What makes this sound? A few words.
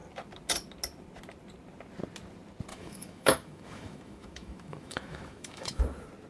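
screwdriver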